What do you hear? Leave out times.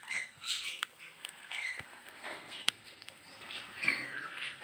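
Parrots (sun conures and red lories) making short, high chirps and squeaks over and over, with a few quick wing flaps and clicks among them.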